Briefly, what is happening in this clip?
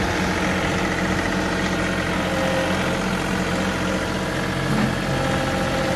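John Deere 3038E compact tractor's three-cylinder diesel engine running steadily as the tractor is driven.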